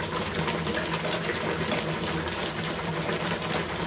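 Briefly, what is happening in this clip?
Soup of pig lung and potatoes bubbling steadily in a frying pan on the stove, over a steady low hum.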